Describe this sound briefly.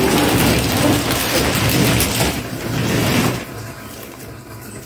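Clear plastic wrapping being pulled off a mattress, crinkling and rustling in long bursts.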